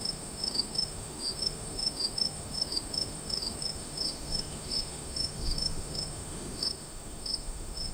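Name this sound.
insect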